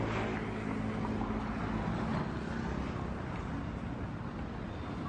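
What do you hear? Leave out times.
Road traffic: cars and motorbikes running along a busy street, a steady noise of engines and tyres.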